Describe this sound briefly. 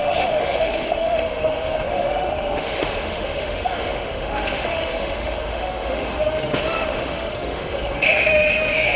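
Youth ice hockey play heard on the ice: skate blades scraping and cutting.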